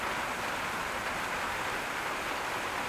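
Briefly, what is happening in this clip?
Heavy rain falling steadily, an even dense hiss with a few faint drop ticks.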